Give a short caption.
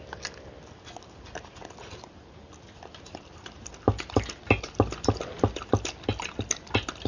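A dog licking and chewing food from a stainless steel divided tray, in three bouts of quick wet clicks with quieter pauses between.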